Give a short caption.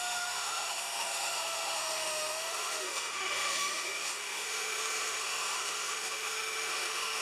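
Homelite 14-inch electric chainsaw running steadily as its chain strips bark off a log.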